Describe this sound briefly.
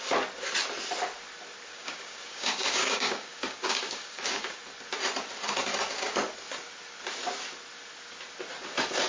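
A cardboard shipping box being handled and slit open with a craft knife: the blade scrapes through packing tape, and the cardboard rubs and knocks against a tabletop in irregular bursts, with a few sharper knocks. A faint steady hum runs underneath.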